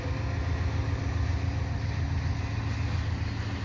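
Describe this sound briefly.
Intermodal freight train passing close by.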